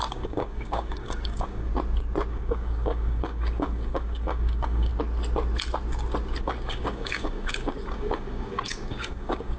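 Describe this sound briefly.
Close-miked mukbang eating: biting and chewing a spicy chili-oil dish.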